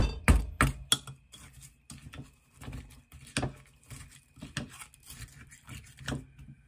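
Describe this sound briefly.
Wooden spoon stirring a thick corn, mayonnaise and cheese mixture in a glass mug, knocking and scraping against the glass again and again.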